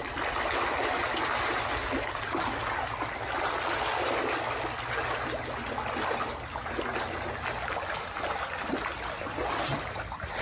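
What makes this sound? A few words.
catfish splashing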